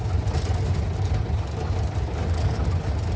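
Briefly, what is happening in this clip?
Safari jeep driving along a dirt forest track, heard from inside the cab.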